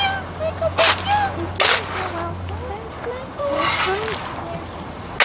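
Three sharp cracks, the loudest about one and a half seconds in and near the end, over faint voices in the background.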